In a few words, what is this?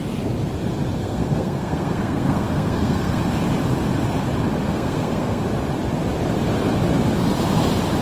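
ocean waves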